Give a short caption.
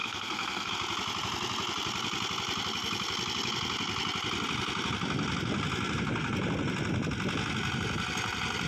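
Single-cylinder diesel engine of a two-wheel power tiller running steadily under load as it works through a wet rice field, with a rapid, even firing beat.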